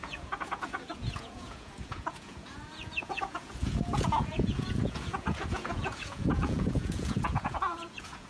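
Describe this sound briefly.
Hen and rooster clucking in short scattered calls as they peck at seed.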